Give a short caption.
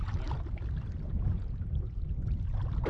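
Water splashing and lapping around a canoe as it is paddled in toward the shore, over a heavy rumble of wind on the microphone.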